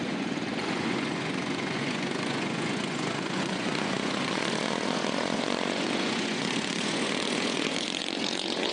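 Several racing kart engines running together as a pack goes by, a steady buzzing drone with a few engine notes overlapping.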